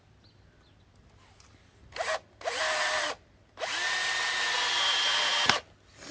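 Cordless drill driving a screw through plastic mesh netting into a wooden stake: a brief blip, a short run of about half a second, then a longer run of about two seconds that rises in pitch as it spins up, holds steady and stops sharply.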